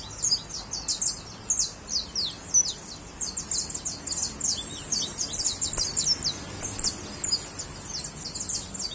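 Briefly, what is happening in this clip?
Caged saffron finches singing: long runs of short, high, rapid chirping notes, broken by brief pauses.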